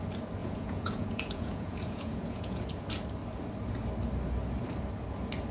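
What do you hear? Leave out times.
Close-up chewing and mouth clicks of someone eating khubz (Arabic flatbread) gone cold and tough, with scattered small dry crackles as pieces of the bread are torn by hand.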